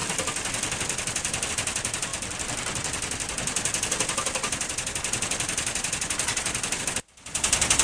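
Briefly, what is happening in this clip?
Shipboard general alarm sounding on the icebreaker Polar Star.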